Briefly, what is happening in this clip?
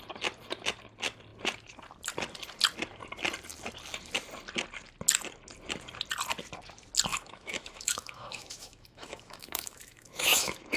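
Close-miked eating sounds: wet chewing and biting of sundae (Korean blood sausage), with crunchy bites of pickled radish.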